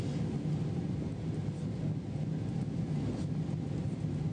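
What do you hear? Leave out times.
Steady cabin roar inside a Boeing 777-300ER on approach, heard from a window seat behind the wing: the low rumble of the GE90 engines and the rush of air over the fuselage, with a faint steady hum running through it.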